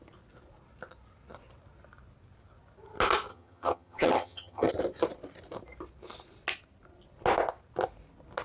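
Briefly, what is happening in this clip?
Close-up crunching and chewing of pieces of half-baked clay pot.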